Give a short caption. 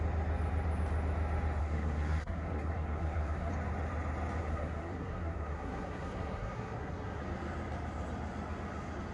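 R157 diesel-electric locomotive's engine running with a steady deep hum as the locomotive moves off the turntable toward its roundhouse stall.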